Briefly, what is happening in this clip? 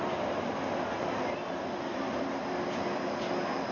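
Red Disneyland Mark VII monorail train passing close by on its elevated beam: a steady rushing noise with a held high whine and a lower hum from its electric drive.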